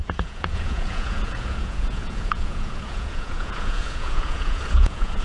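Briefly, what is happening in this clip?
Wind buffeting an action camera's microphone over splashing water.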